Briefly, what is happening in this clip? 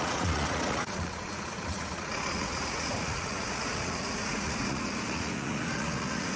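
Road and vehicle noise with irregular low thumps.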